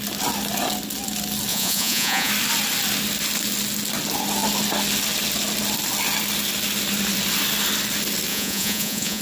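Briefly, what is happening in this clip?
Beaten egg with chopped onion leaves sizzling in hot oil in a frying pan, with a metal spatula scraping and pushing the egg around the pan now and then.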